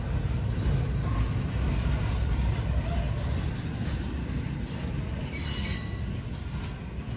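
CSX intermodal freight train's cars rolling past with a steady low rumble and wheel clicks. A brief high-pitched wheel squeal comes about five and a half seconds in.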